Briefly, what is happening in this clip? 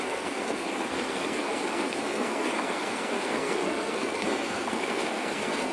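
Steady rushing of a flowing river's current, an even wash of water noise with no breaks.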